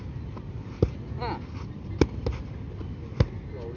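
Boxing gloves smacking into focus mitts during pad work: three loud, sharp smacks about a second apart, with a few lighter hits between them.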